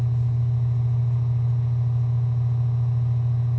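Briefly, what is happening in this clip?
A steady low hum with fainter steady tones above it, unchanging in pitch and level throughout.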